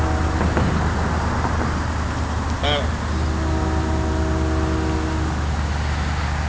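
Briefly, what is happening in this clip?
Steady low rumble of road traffic, with faint humming tones that fade in and out.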